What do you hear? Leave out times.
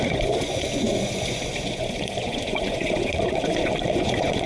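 Scuba regulator breathing underwater: a short hiss on each inhale.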